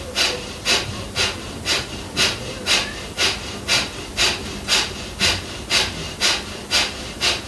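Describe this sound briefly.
Kapalabhati pranayama breathing.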